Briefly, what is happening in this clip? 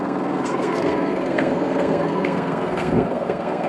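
Bedini-style pulse motor generator running steadily.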